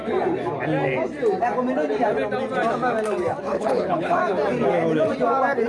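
Overlapping chatter of several people talking at once, with no single voice clear.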